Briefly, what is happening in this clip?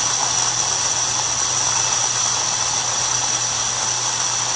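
Compressed air and rusty condensate blasting out of an air compressor tank's opened thumb-screw drain valve, a loud spraying hiss.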